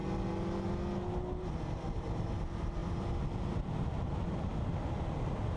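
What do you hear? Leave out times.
Kawasaki Zephyr's air-cooled inline-four engine under way, its pitch rising as it accelerates out of bends several times, over heavy wind noise on the microphone.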